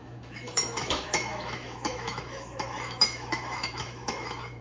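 Cutlery clinking against plates and dishes: a string of irregular light clicks and ringing clinks starting about a second in.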